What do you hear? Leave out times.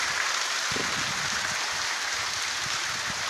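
Heavy downpour falling on concrete and asphalt: a steady, dense hiss of rain.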